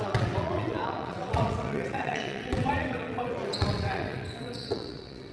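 Basketball dribbled on a sports hall floor, a bounce about once a second, with players' voices in the hall.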